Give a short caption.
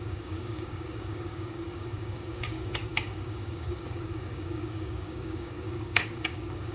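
Bowls being handled and set down on a stone countertop: scattered sharp clicks and knocks.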